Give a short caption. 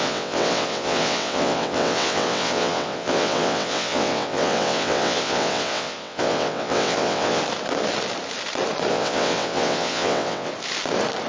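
Aerial fireworks shells bursting overhead.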